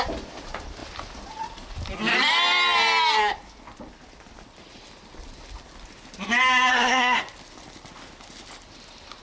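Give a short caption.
Lambs bleating.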